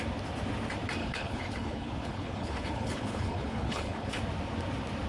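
Steady low machinery rumble of HVAC plant, with a handful of short sharp clicks as the filters are handled.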